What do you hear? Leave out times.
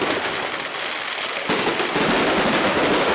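Fireworks display: aerial shells bursting with dense crackling.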